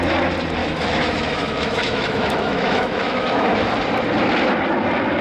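Aircraft engine noise from an F4U-5 Corsair's radial piston engine and its propeller as it flies in formation with an F/A-18 jet fighter. The sound is a steady drone, and a low hum fades out about half a second in.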